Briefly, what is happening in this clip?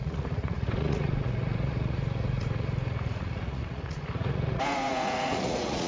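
Motorcycle engine running steadily while riding.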